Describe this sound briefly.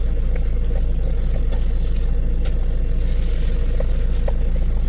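Steady low rumble of a van engine idling, heard from inside the cab, with a few faint clicks over it.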